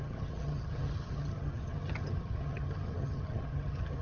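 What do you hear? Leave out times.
Steady low rumble of the car ferry Sunflower Cobalt's engines and hull vibration, heard inside a passenger cabin, with a steady higher hum over it. A few light clicks of chopsticks against a plastic food tray.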